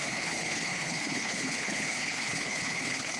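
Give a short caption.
MV-22 Osprey tiltrotor's turboshaft engines and proprotors running: a steady high whine over a dense, loud rush of rotor and exhaust noise, holding level throughout.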